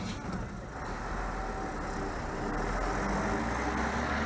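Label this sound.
bus engine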